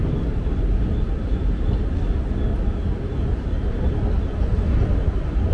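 Steady low rumble of an escalator running, with faint high tones coming and going above it.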